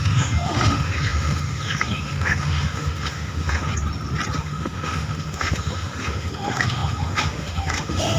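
Footsteps on wet stone paving, about one or two steps a second, over a steady low outdoor rumble.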